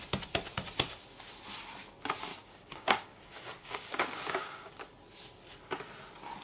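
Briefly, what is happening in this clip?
Cling film and disposable plastic gloves crinkling and crackling as dough is pressed flat and wrapped.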